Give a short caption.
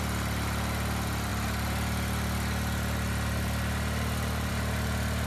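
Deutz-Allis 1920 garden tractor's air-cooled engine idling steadily, running on its newly fitted fuel pump.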